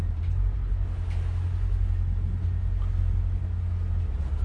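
Detroit Diesel marine engines of a large Hatteras motor yacht running steadily at low speed, a deep, even rumble.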